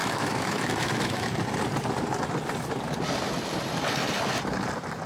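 Battery-powered toy Harley-Davidson motorcycle rolling over a packed dirt track: a steady crackling, rustling noise from the tyres and drive, with a brighter hiss between about two and a half and four seconds in.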